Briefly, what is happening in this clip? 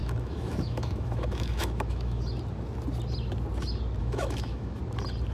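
A small bird chirping over and over in short high notes, over a steady low hum. A few sharp knocks and scrapes of a cardboard box being handled and opened break in.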